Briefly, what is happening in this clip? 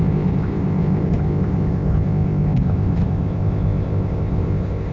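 Steady low rumble of a car's engine and tyres heard from inside the cabin.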